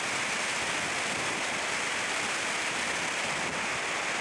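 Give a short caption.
Steady rushing wind noise from driving with a car window open.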